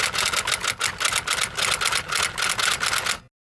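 Pen scratching across paper in quick short strokes, several a second, as a small drawing is sketched. The sound cuts off suddenly near the end.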